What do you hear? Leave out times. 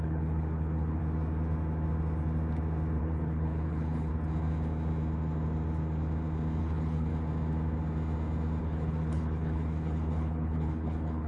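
Airbus A320 cabin noise in cruise from a window seat beside the engine: a steady low drone with several constant hum tones under an even rushing noise, unchanging throughout.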